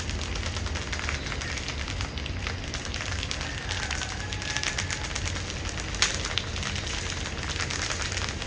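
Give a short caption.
A heap of dozens of field rats scrabbling and nibbling at scattered rice grain: a dense, steady crackling patter of tiny clicks over a low rumble.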